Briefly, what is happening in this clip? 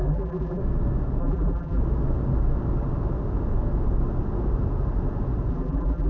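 Inside a moving car, picked up by a windshield-mounted dashcam's microphone: steady low engine and tyre rumble while driving in traffic.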